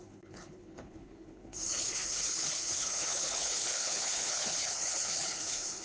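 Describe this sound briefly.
A plastic spatula scrapes and clicks against an aluminium pot as semolina is stirred while it toasts and foams in hot butter.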